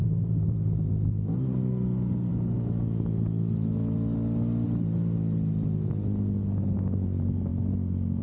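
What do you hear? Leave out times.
Aprilia RS 660 parallel-twin engine through a Mivv Delta Race aftermarket exhaust, heard from on the bike while riding. It cruises at steady revs.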